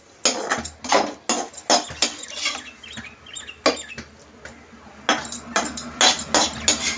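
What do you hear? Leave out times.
Metal spatula clinking and scraping against steel cookware in a run of irregular knocks, as cooked bottle gourd stir-fry is scooped from the kadai into a steel vessel.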